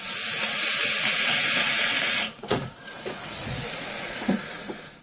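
A long draw on a box-mod vape. The fused-Clapton coil fires with a steady hiss for about two and a half seconds, then a long, softer exhale of the vapor cloud trails off.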